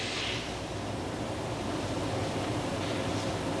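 Steady background hiss with a low, steady hum underneath, fairly loud, filling a pause in the spoken prayer.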